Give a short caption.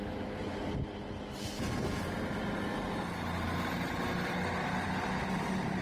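Diesel multiple unit passing close alongside the platform, its engine and wheels running on the rails.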